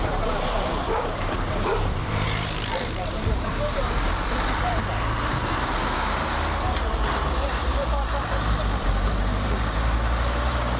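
Truck engine idling steadily, a low hum under the whole stretch, with people's voices calling out over it.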